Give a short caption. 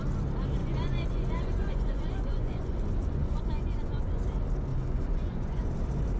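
Vehicle driving at speed on an asphalt highway: a loud, steady low rumble of road, engine and wind noise.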